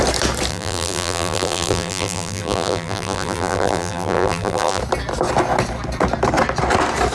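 Handling noise from a trading-card box being opened: its plastic wrapping and wrapped card packs crinkle, and the cardboard gives off irregular taps and scrapes as the lid comes up and the stack of packs is pulled out.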